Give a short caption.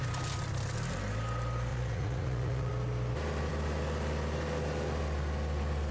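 Case 580K backhoe loader's diesel engine running while the machine is driven.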